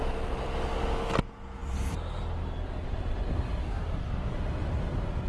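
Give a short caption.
Motorcycle engine pulling away and accelerating through the gears.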